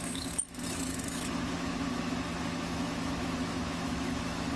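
Steady mechanical hum with hiss in the room, unchanging apart from a brief dip about half a second in.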